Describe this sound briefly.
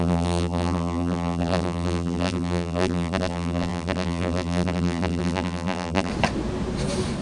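Irregular light clicks and taps of a pen stylus on a graphics tablet, over a faint low hum.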